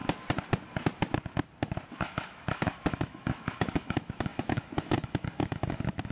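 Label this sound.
fireworks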